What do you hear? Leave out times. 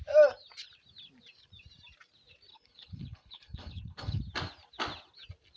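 Fowl clucking and calling.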